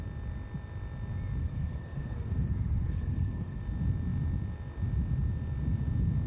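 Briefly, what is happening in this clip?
Crickets chirping in a steady, fast-pulsing high trill.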